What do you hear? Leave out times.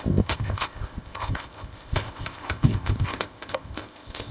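Irregular clicks, taps and knocks of the sheet-metal and plastic front panel of a gas dryer being handled and pried apart.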